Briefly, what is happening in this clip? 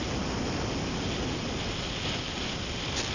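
Airflow rushing over the onboard microphone of a Mini Skywalker FPV plane in flight, mixed with the whine of its electric pusher motor and propeller.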